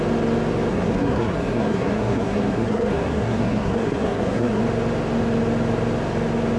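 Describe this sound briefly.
Melag Vacuclav 31B steam autoclave running a test cycle: a steady mechanical hum with several unchanging tones, no starts or stops.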